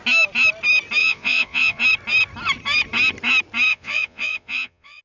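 Peregrine falcon giving a rapid series of harsh calls, about five a second, which break off briefly near the end and then start again.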